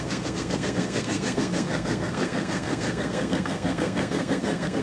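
A jewelry chain link rubbed quickly back and forth on a black touchstone, an even scratching of several strokes a second. The link is rubbed hard to leave a streak for acid testing: plate would wear through to show the base metal.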